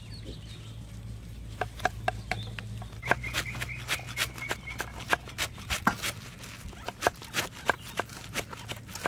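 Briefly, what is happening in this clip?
Kitchen knife cutting on a thick wooden chopping board.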